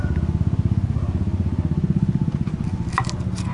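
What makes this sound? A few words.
engine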